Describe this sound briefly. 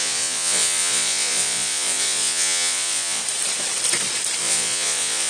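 Steady rain falling on the leaves of a forest canopy, with many separate drops ticking close by.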